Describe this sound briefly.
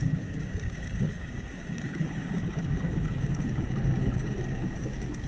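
Underwater ambience picked up through a GoPro's waterproof housing: a low, uneven rumble of water moving against the housing, with a faint steady hum and scattered faint clicks.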